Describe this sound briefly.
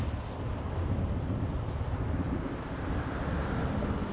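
Kick scooter rolling over sidewalk paving stones with a steady low rumble, and city traffic passing alongside.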